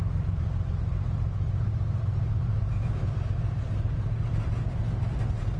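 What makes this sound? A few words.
freight train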